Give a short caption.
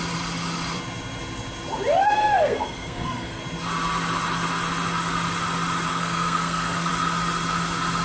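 CNC lathe turning a Teflon part: a steady machine hum.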